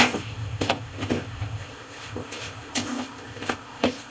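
A spoon stirring a thick, crumbly mixture in a nonstick kadai, with irregular scrapes and taps against the pan. A low steady hum stops about two seconds in.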